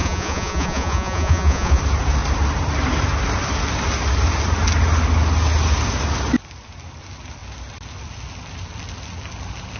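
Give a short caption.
Water poured by the ladleful into a hot cast-iron kazan of searing beef, hissing and sizzling steadily.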